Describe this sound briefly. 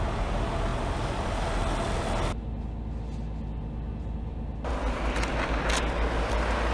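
Mercedes-Benz Actros tractor-trailer driving on a test track: steady engine and tyre noise over a deep rumble.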